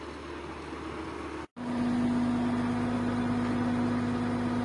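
Diesel engine of a Komatsu D85PX bulldozer running steadily at close range, with a strong, unchanging hum. Before a brief dropout less than two seconds in, fainter engine noise from idling heavy machinery is heard.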